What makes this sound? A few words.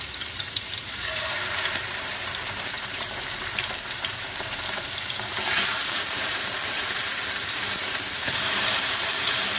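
frying chicken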